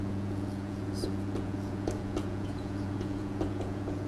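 A steady low electrical hum runs throughout. Over it come a few faint taps and short squeaks of a marker writing on a whiteboard.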